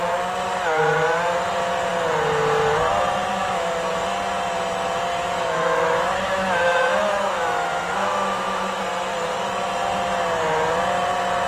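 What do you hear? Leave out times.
FPV quadcopter's motors and propellers whining in flight, the pitch rising and falling with every throttle change.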